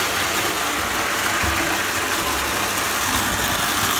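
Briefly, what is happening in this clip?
Lionel O gauge toy trains running on three-rail tinplate track: a steady running noise of wheels and motors.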